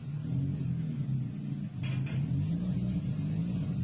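Small van's engine running at low speed as it creeps in reverse, its pitch wavering up and down with the throttle. A short burst of hiss about halfway through.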